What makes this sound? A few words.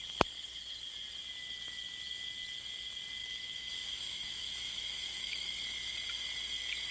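insects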